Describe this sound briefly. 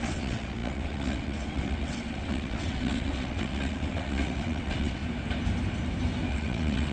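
SM42 diesel shunting locomotive running at low speed.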